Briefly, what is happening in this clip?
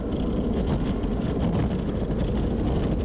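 Steady street noise of road traffic passing alongside, with wind on the microphone.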